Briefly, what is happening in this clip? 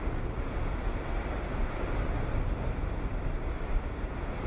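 Typhoon eyewall wind and driving rain blowing as a dense, steady hiss.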